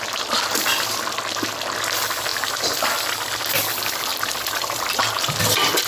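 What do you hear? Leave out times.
Thick curry gravy simmering in a metal pot on the stove, bubbling and popping steadily.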